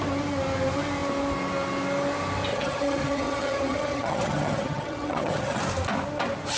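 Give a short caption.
Eltec 227 tracked harvester's Cummins diesel engine running steadily while its Logmax 7000 harvester head works.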